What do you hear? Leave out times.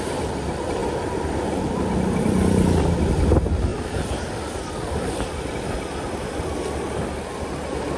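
Road noise from riding along on a motorcycle: wind rushing over the microphone over the engine's running.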